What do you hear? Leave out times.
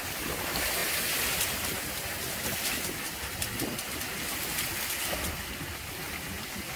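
Wind buffeting the microphone over water rushing and splashing along the hulls of a Windrider 17 trimaran under sail, coming in irregular surges.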